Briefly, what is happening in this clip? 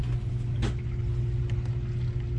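Hydronic circulator pumps running with a steady hum while water and trapped air gurgle and trickle through the boiler piping as the system is purged of air.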